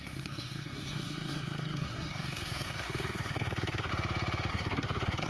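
Sport quad bike (ATV) engine running under throttle, growing louder as the quad comes toward the listener, with a brief change in engine note about two seconds in and again near the end.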